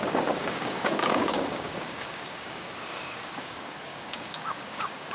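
A few light taps and rattles of handling at first, then a small bird giving several short chirps near the end.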